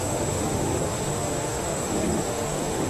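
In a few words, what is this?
animal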